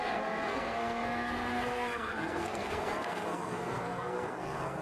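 Engines of a pack of old saloon race cars running hard together: several engine notes held at once over tyre and gravel noise. The sound changes abruptly about one and a half seconds in to another set of engine notes.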